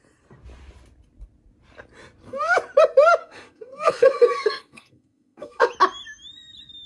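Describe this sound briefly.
A person laughing in quick, high-pitched bursts.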